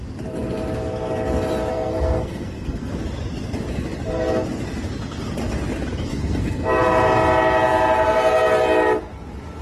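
Diesel freight locomotive's air horn sounding for a grade crossing: a long blast, a short one, then a longer and louder blast that cuts off sharply near the end. Underneath runs the steady rumble of the approaching train.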